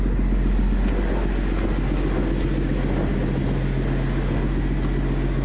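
Fishing trawler's inboard engine running at a steady, unchanging drone, heard on deck.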